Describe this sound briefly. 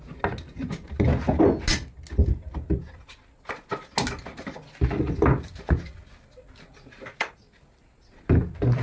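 Electric jigsaw cutting slots into a thick hardwood board.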